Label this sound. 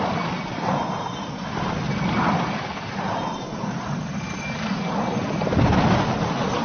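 aircraft crash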